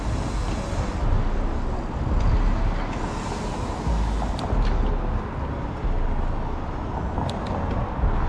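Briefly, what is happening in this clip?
Wind buffeting the microphone of a handlebar camera on a moving bicycle, over a steady wash of street traffic noise, with a few sharp clicks and brief hissing surges.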